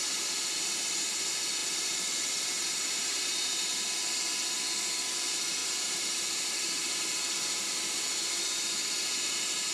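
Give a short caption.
Grizzly G0602 benchtop metal lathe running steadily under CNC control at a single speed. It gives a constant whine made of several steady tones over a strong hiss, with no change in pitch or level.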